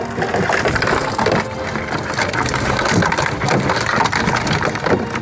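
Collapsible wire-frame crab traps with net mesh being handled: irregular rattling, scraping and clicking of the metal frames and netting.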